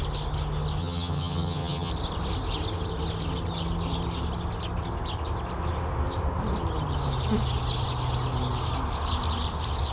Berlin Wall of Sound, birds at Marienfelder Allee 080909
Berlin, Germany